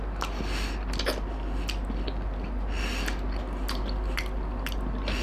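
A person chewing a mouthful of chicken tortilla wrap with the mouth close to the microphone: quiet, irregular mouth clicks scattered throughout, with a few short soft hisses.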